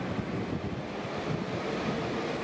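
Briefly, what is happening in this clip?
Northern Class 195 diesel multiple unit moving through the platform with its engine and wheels running.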